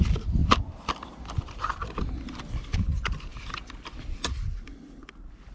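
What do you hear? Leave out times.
Plastic clicks and knocks from a DJI Mavic folding drone being handled, its arms and propellers unfolded by hand, over a low rumble of handling.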